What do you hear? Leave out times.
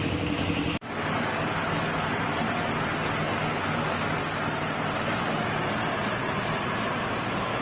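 Corn grinding machine running under load, milling corn kernels: a loud, steady rushing noise.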